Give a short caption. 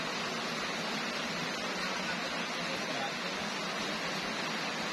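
Heavy rain pouring down in a steady, even hiss that does not let up.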